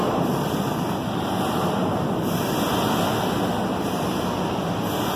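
Steady rushing, rumbling noise inside a large container ship's torsion-box passageway, even throughout, with no distinct creaks or knocks.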